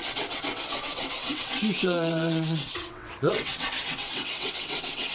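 A strip of worn sandpaper worked back and forth by hand, shoe-shine style, across a wooden door's edge in quick, even rubbing strokes to smooth out cross-grain scratches. The rubbing breaks off briefly about halfway, then picks up again.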